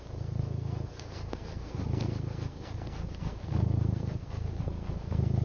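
Domestic cat purring, a low rumble that swells and fades with each breath, about once a second.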